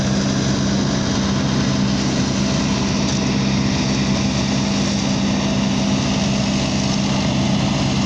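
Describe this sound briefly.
Sumitomo HA90C asphalt paver's diesel engine running at a steady speed: a loud, even hum that does not change.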